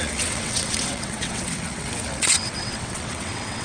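Outdoor background noise with faint voices, and a single sharp click about two and a half seconds in.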